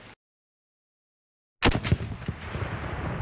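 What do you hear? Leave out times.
AK-pattern 7.62 mm rifle fired.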